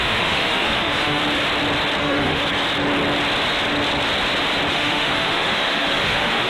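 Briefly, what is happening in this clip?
Steady loud rush of wind over a camera mounted under the wing of a propeller plane in flight, with a faint steady engine hum coming and going underneath.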